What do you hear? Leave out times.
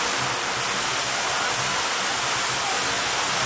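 Fountain jets splashing into their basin, a steady rush of water.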